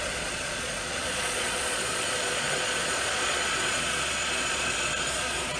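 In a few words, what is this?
water flow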